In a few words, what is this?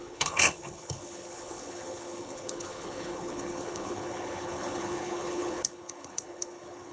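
wire cutters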